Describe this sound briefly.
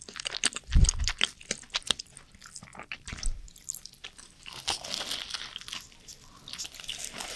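Two people chewing macarons close to the microphone: dense, irregular crunching and crackling of the shells as they bite and chew.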